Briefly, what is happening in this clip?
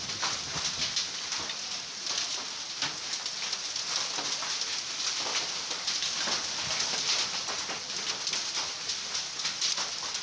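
Heavy rain mixed with hail, a steady dense patter of drops and ice pellets striking the street and nearby surfaces.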